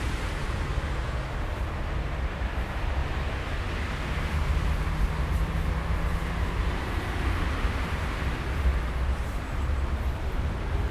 Weggeräusche im Faulerbad Freiburg, der Liegewiese des Hallenbades
Spaziergang ohne zu liegen auf der Liegewiese des Faulerbades in Freiburg